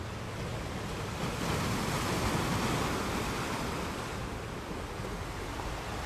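Ocean surf: a continuous wash of breaking waves that swells louder about one and a half seconds in, then eases back a couple of seconds later.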